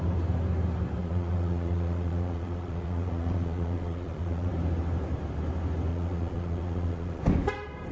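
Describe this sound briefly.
2022 Ram 3500 pickup idling with a steady low hum.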